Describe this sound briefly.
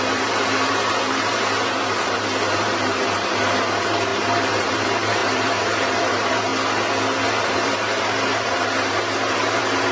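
Steady machine drone: a low hum with a few steady tones over a constant rushing noise.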